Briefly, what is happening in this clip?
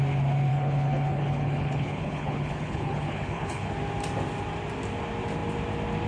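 Hitachi IGBT-VVVF inverter and traction motors of a Seibu 20000-series train, heard from inside motor car MoHa 20208 while running: a whine that slowly rises in pitch as the train gathers speed, over steady wheel-on-rail noise.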